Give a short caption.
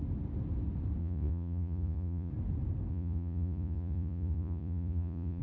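Cabin noise of an Airbus A320 taking off: the engines at takeoff thrust and the rumble of the roll, running on steadily through lift-off into the climb, with a low hum beneath.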